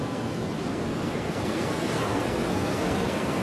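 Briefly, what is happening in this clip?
Storm surf on the Black Sea breaking on a pebble beach.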